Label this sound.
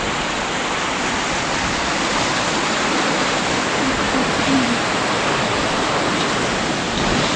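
stream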